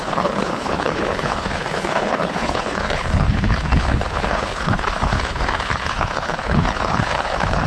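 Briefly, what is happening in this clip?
Steady rain falling on an umbrella held overhead, with wind gusting across the microphone in an uneven low rumble.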